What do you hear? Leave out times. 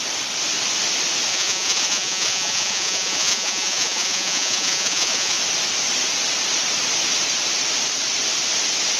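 Waterfall in spate, swollen by days of continuous heavy rain: a steady, loud rush of falling water.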